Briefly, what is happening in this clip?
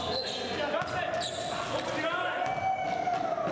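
Live game sound in an echoing gymnasium: players' voices calling out indistinctly and a basketball bouncing on the hardwood floor.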